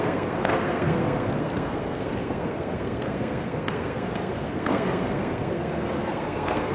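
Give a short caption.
Steady room noise of a large sports hall with scattered sharp slaps and thuds from a White Crane kung fu form: the performer's foot stamps on the mat and the snap of her uniform.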